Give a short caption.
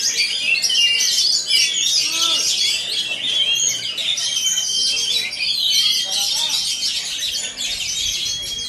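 Oriental magpie-robin (kacer) singing a fast, unbroken stream of high, varied chirps and short whistles.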